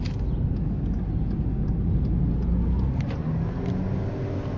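Taxi cab's engine and road noise heard from inside the cab while driving, a steady low rumble.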